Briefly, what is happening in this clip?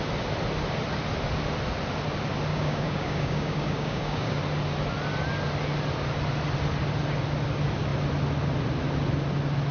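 Distant jet noise from a formation of F-16 Fighting Falcons in flight: a steady rushing sound.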